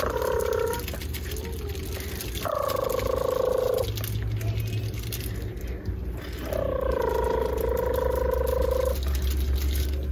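Persian kitten mewing three times: a short mew at the start, a louder one about two and a half seconds in, and a long drawn-out mew lasting over two seconds about six and a half seconds in.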